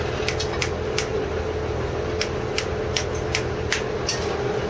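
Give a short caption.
A steady motor hum with frequent sharp clinks and taps of dishes and utensils.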